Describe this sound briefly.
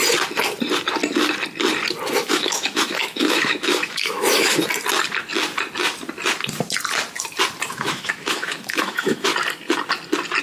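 A person eating close to the microphone: continuous chewing and crunching.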